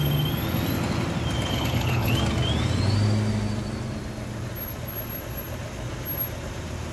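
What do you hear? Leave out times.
Car engines running at low speed as a line of show cars drives slowly past one after another.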